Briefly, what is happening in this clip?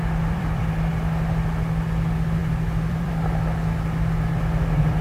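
Steady low city background rumble heard through a window, with a constant low hum running under it.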